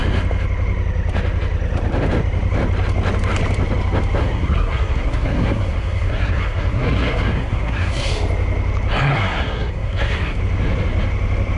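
Big adventure motorcycle's engine running steadily at low revs on a slow descent of a steep rocky gravel trail, with loose stones crunching under the tyres and frequent short knocks and rattles from the bike over the rocks.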